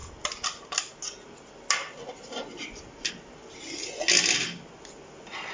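Plastic housing of a wireless smoke detector being twisted and prised open by hand: a run of sharp plastic clicks and snaps, then a louder scraping rub about three and a half seconds in as the cover comes free.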